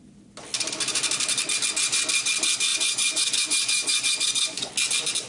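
Star Micronics SP747 dot-matrix impact receipt printer printing: the print head hammers out a fast, buzzing rattle as the paper feeds. It starts about half a second in and breaks off briefly about four and a half seconds in.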